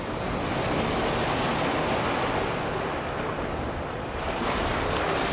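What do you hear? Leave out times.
Sea surf breaking on a sandy beach.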